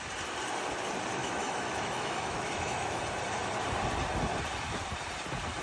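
Steady rumbling clatter of wharf machinery, with wind buffeting the microphone about four seconds in.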